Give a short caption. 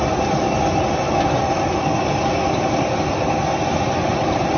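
Commercial wok stove running steadily: an even rush from the gas burner and its blower fan, with a constant hum over it.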